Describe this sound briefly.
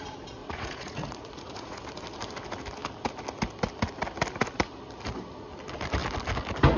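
Kitchen handling noise during food preparation.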